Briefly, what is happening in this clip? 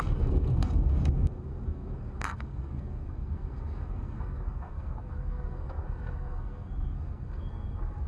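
A car driving, with road and wind noise heard from inside the car.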